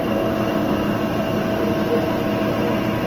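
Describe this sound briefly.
Norton grinding machine running on a test: a steady machine hum with several fixed whining tones that hold level throughout.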